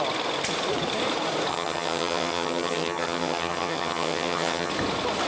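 Packaging-line machinery running steadily: conveyors and a drop-type case packer for 5-litre jugs make a continuous mechanical din, with a faint steady high whine over it.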